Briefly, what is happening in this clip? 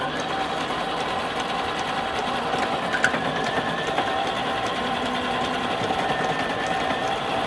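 Starter motor cranking a car engine whose crankcase is filled to the brim with Coca-Cola.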